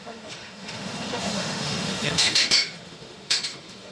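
Metal spatula striking and scraping on a large steel griddle: a quick run of three sharp clanks past the middle and another near the end.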